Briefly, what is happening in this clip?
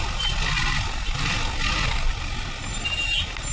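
Traffic noise heard from a motorcycle crawling through heavy city traffic on wet roads: a steady low rumble of engines and tyres with road and wind noise.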